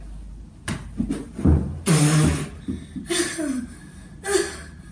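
A few knocks, then a heavy thud of a body landing on a carpeted floor, followed by three short breathy vocal sounds, grunts or gasps.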